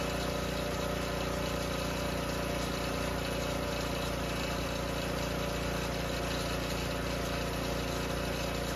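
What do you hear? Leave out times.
DR K28 Pro kinetic log splitter's small gasoline engine running steadily.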